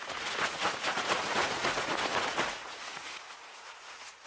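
Crinkly rustling and crackling of frost-coated nylon tent fabric as it is handled, loudest in the middle and dying down near the end.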